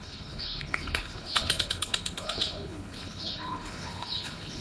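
Small birds chirping over and over, short falling chirps about twice a second. A quick run of sharp clicks comes about one and a half seconds in.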